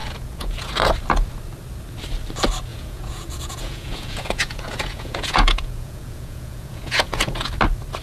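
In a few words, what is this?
book pages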